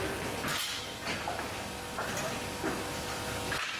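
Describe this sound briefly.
Metal parts of a fairground ride clanking and knocking as the ride is dismantled.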